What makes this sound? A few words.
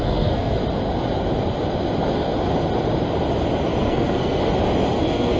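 ocean surf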